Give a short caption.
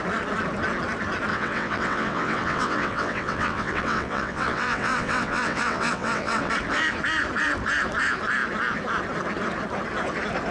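A large flock of domestic ducks quacking in a dense, continuous chorus.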